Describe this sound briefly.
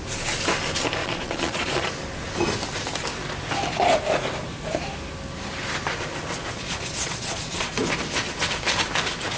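Quick, irregular scratchy rubbing strokes as a gloved hand scrubs a forged steel axe head clamped in a vise.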